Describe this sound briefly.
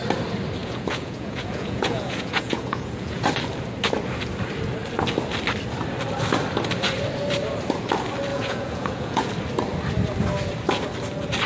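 Tennis ball being rallied back and forth on a clay court.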